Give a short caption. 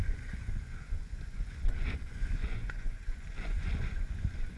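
Muffled, rumbling noise of movement through snow and air on a body-worn GoPro Hero3, rising and falling unevenly.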